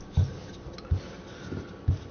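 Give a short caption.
A wooden rolling pin rolls pie dough out on a floured granite countertop: repeated rubbing strokes with scattered knocks as the pin and hands meet the counter.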